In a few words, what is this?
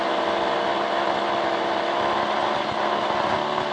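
chainsaw engine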